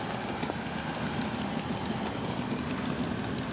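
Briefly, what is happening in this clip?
A 7.5-inch gauge live steam locomotive pulling a loaded ride-on passenger train past at close range, its wheels running over the rails. The sound grows steadily louder as the train comes near.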